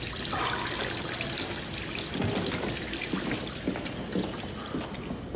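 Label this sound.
water tap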